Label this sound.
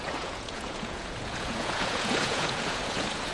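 sea waves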